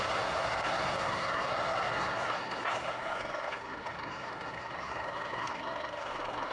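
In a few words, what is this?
tractor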